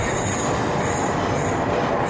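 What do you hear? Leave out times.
Train wheels running on rail, with high-pitched wheel squeal coming and going several times.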